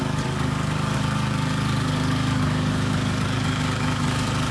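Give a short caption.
Freshly rebuilt 2004 Ski-Doo SDI two-stroke snowmobile engine, with a new crank, pistons and oil pump, idling steadily on one of its first runs.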